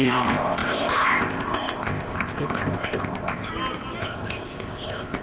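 A handful of spectators and players shouting together as a goal goes in at a small football ground, several voices yelling at once with their pitch falling. Scattered shouts and sharp claps follow.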